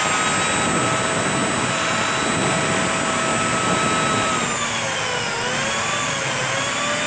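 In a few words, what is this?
angle grinder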